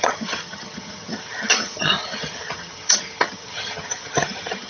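Handling and opening an unboxing subscription box: a few sharp, scattered clicks and taps against a quiet room, the loudest about three seconds in and near the end.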